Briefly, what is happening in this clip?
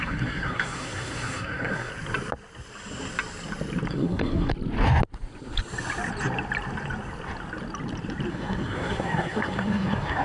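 Scuba diver's regulator breathing heard underwater.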